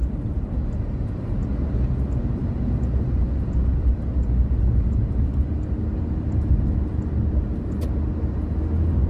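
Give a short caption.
Steady road and engine rumble heard from inside a moving car's cabin on a highway, mostly deep tyre and engine noise.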